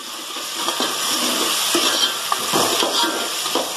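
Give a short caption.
Onion and tomato frying in oil in a metal pot, a steady sizzle.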